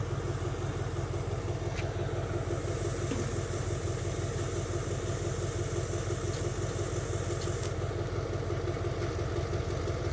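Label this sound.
diesel locomotive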